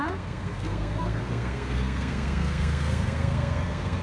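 Street traffic: a steady low rumble of vehicle engines, with people's voices calling out near the start and now and then.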